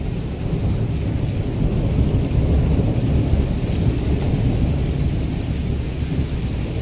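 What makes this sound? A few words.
thunderstorm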